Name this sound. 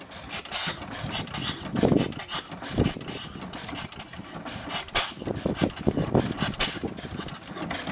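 stationary engine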